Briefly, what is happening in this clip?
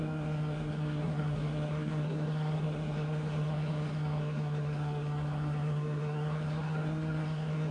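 Arctic Cat snowmobile engine running steadily under way at cruising speed.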